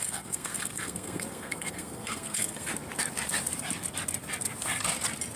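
Shiba Inu panting, with scattered short clicks and scuffs.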